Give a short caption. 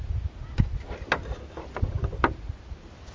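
Small plastic clicks and taps as parking-sensor cables, connectors and a sensor are handled.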